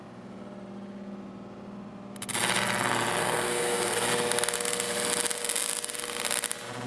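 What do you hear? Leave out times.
Stick (arc) welding with a 6013 electrode.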